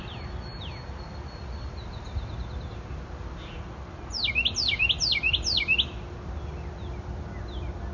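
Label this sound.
songbird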